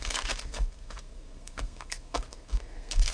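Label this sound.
card pack wrapper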